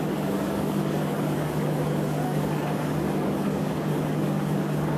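A vehicle running steadily: a constant low hum under an even, loud hiss that does not change.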